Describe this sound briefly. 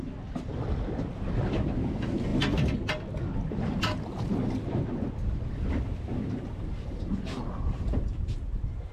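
Heavy wind buffeting the microphone over the wash of the sea against a small boat, with scattered sharp clicks and knocks throughout.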